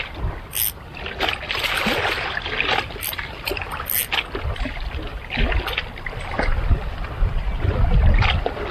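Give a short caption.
Sea water washing and splashing in irregular surges.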